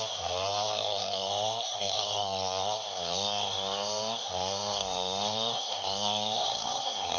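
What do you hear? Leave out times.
Stihl 070 two-stroke chainsaw ripping a coconut palm log lengthwise into planks.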